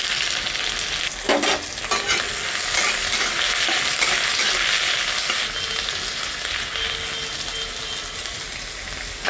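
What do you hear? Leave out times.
Chopped onions sizzling in hot mustard oil in a kadai, just put in to fry, with a few knocks as they are stirred.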